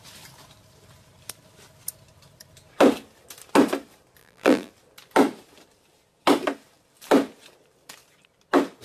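Seven chopping strokes of a blade biting into wood, about one a second, starting about two and a half seconds in.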